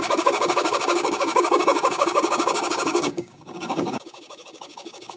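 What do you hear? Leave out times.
Woodworking at a bench.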